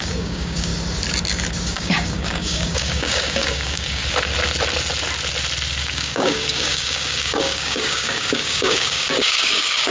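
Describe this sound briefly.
Beetles stir-frying in a steel wok.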